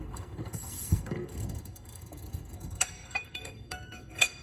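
Handling rustle with a dull thump about a second in, then six sharp metallic clinks with a short ring over about two seconds, as the steel lift link of an Allis-Chalmers three-point hitch is handled against the lift arm.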